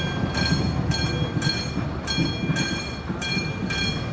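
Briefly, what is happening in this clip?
Level-crossing warning bell ringing in a fast, even beat, over the low rumble of a TGV trainset rolling across the crossing.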